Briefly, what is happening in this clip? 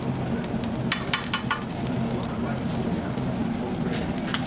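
Pancakes frying in oil on a flat steel griddle, a steady sizzle over a low hum.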